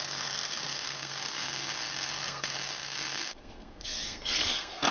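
Arc welding: a steady hiss with a low hum for about three and a half seconds. Then, after a sudden change, a cordless drill runs in three short bursts, driving screws through ratchet straps into a wooden pallet.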